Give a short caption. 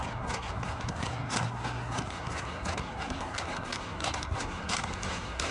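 Spot robot dog's feet striking dry ground and pebbles as it walks.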